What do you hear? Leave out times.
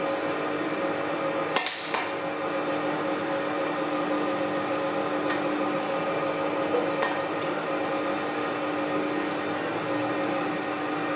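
Electric meat grinder running with a steady motor hum as meat is forced through the grinding plate.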